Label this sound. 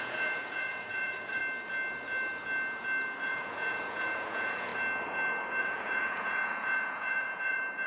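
crossing bell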